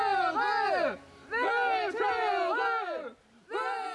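Puppeteers' voices shouting the drawn-out call "Wötörööööö" twice, each call sliding down in pitch at its end.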